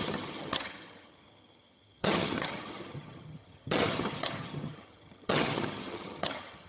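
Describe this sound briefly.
Doremi DFC0809C 1-inch 16-shot fireworks cake.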